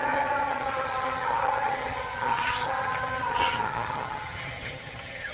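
Insects trilling with a steady high whine, over a wavering pitched tone that bends slowly up and down. Two sharp clicks come about two and a half and three and a half seconds in.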